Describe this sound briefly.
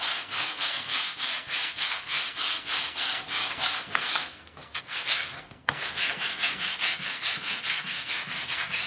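100-grit sandpaper rubbed by hand over hard, cured polyester filler on fiberglass.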